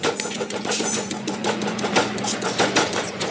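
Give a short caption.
Wooden pestle pounding salt and red chilies in a stone mortar.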